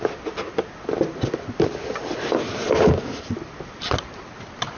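Cardboard retail box being handled and opened by hand: an irregular string of short scrapes, rustles and knocks, loudest about three seconds in.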